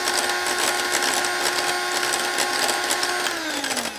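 Electric hand mixer running at steady speed, its twin beaters whisking mayonnaise in a glass bowl with a fine clatter. About three and a half seconds in it is switched off and the motor's pitch falls as it winds down, the mayonnaise finished.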